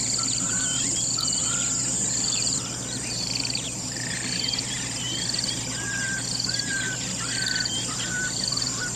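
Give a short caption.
Night chorus of insects.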